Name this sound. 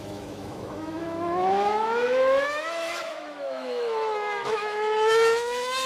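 race car engine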